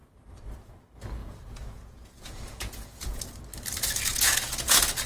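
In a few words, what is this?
foil wrapper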